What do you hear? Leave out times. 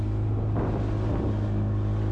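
Outboard motor of a small open boat running at a steady pitch while under way, with water rushing along the hull.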